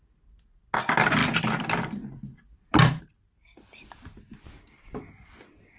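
Small hard objects clattering for about a second and a half, then one sharp, loud clink, like something dropped onto a hard surface, followed by a few faint clicks.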